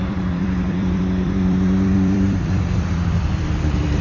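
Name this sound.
car engine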